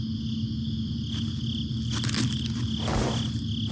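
Night-time crickets chirping steadily, with a few soft rustling swells and a short knock near the end.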